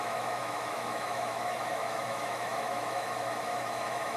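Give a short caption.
Handheld hair dryer running steadily, blowing air.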